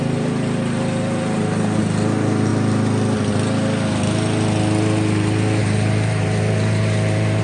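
Walk-behind gasoline lawn mower running steadily while being pushed across grass. It grows a little louder about one and a half seconds in as it comes close.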